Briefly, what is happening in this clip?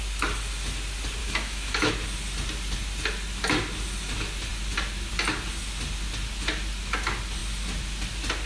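Multi-head pad printing machine working.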